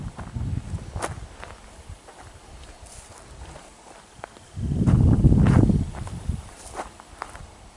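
Footsteps on a grass field track with rumbling handling noise on the camera microphone as the camera is turned. The rumble is loudest for about a second and a half around five seconds in, with scattered light clicks.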